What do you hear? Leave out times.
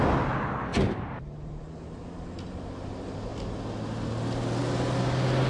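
A vehicle passing on the road.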